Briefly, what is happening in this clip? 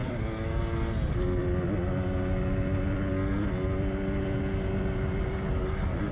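Yamaha DT 125 X motorcycle's two-stroke single-cylinder engine running under way.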